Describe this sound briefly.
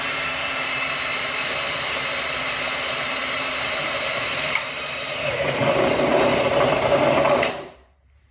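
Cordless drill run in three short bursts.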